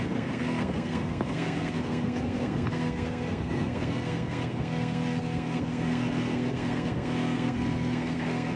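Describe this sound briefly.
Speedboat engine running steadily at cruising speed, heard from on board, with wind and water rushing past the hull.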